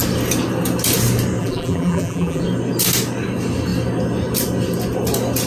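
Metal spoon spreading frosting on a cake, giving a handful of short clicks and taps, the strongest about two and a half seconds in, over a steady low room hum.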